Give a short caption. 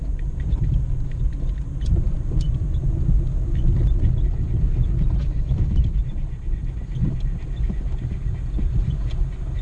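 In-cab sound of a Jeep Grand Cherokee ZJ crawling over a rocky dirt trail: a steady low rumble of engine and tyres on gravel, with a few scattered small clicks and knocks.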